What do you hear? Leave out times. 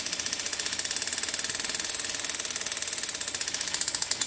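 Flex-shaft hammer handpiece rapidly tapping a ring's channel setting.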